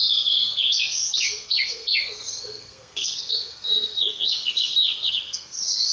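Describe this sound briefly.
Yellow-billed babblers chattering.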